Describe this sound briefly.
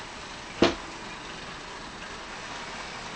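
Model diesel locomotive and its train running along the layout track with a steady rolling noise that grows a little as it comes closer.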